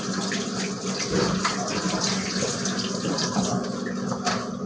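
Kitchen tap running into the sink: a steady rush of water.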